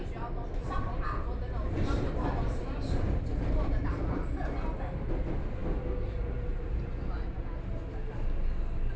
Beitou - in the MRT train
Beitou District, 西安街二段195號, 5 October 2012, 20:33